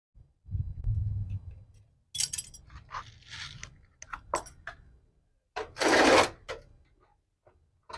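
Metal hand tools and fittings clinking and rattling as they are handled: a low rumble about half a second in, a run of sharp clinks, a louder scraping rustle about five and a half seconds in, and one last click near the end.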